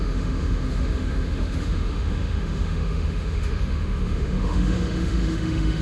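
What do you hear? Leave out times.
Interior of a 2009 MAN 16.240 city bus under way, heard from the rear seats: the rear-mounted diesel engine and Voith automatic gearbox under a heavy low rumble.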